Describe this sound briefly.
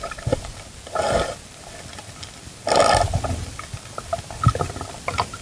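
A diver's breathing and water sloshing and bubbling during a night spearfishing dive, muffled by the water, in irregular breathy bursts.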